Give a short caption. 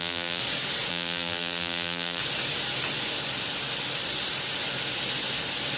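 Pork belly strips frying in a pan: a steady sizzle, with a few light clicks as kitchen scissors snip the meat in the pan.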